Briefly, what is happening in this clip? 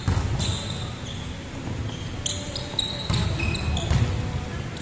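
Volleyball rally: several sharp slaps of hands and forearms striking the ball, echoing around a large sports hall, with short squeaks of shoes on the wooden court in between.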